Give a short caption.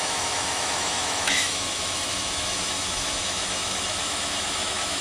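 A small electric pressure washer running steadily, its motor and pump making a loud, even whine.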